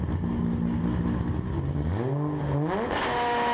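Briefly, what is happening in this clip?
Turbocharged, built 1995 Toyota Supra 2JZ straight-six making a full-throttle chassis-dyno pull on a mild 93-octane, 17 psi tune.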